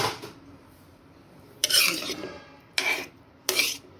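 A metal spoon stirring garden cress seeds swollen in coconut milk, scraping against the bottom of the metal pot in four short strokes.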